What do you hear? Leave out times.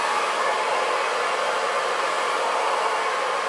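Handheld hair dryer running steadily, blow-drying a cocker spaniel's coat: a constant rush of air with a faint motor whine.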